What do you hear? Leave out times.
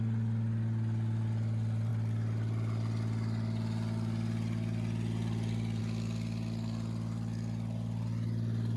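Ford F-150 pickup's engine held at high, steady revs through a burnout on dirt.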